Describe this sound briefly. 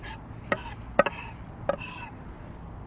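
Chef's knife dicing green onions on a wooden butcher-block cutting board.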